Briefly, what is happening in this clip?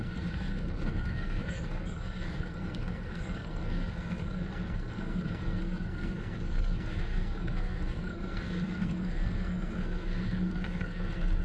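Bicycle riding noise picked up by a GoPro action camera: wind rumbling on the microphone and tyre noise on the road, steady throughout.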